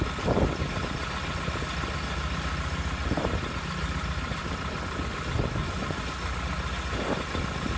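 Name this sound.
engine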